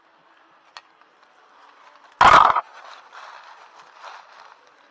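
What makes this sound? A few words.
footsteps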